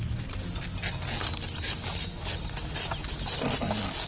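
Fresh banana leaves rustling and crackling in irregular bursts as they are folded and pressed into a parcel around a fish, loudest in the first two seconds.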